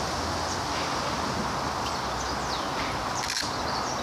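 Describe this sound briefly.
A folding solar panel being handled and set down on a boat roof, over a steady background hiss.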